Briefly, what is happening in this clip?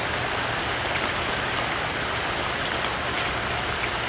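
Steady rain falling on leaves and vegetation, an even unbroken hiss.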